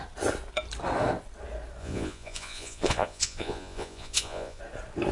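Slurping and chewing hot and sour sweet-potato glass noodles in broth, in a run of short slurps, with wooden chopsticks clicking against the porcelain bowl.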